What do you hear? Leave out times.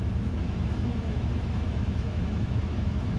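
City bus driving, heard from inside: a steady low engine and road rumble, with a few brief clicks or rattles.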